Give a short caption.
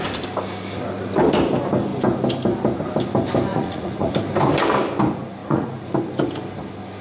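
Tecball foosball table in play: quick, irregular clacks and knocks as the ball is struck by the plastic players and hits the table, with the steel rods sliding and knocking in their bearings.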